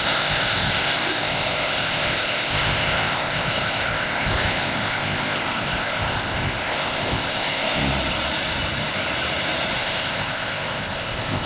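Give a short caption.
Model gas turbine of a giant-scale RC Bell AH-1 Cobra helicopter running steadily with its main rotor turning: a constant high whine over a dense rush of turbine and rotor noise.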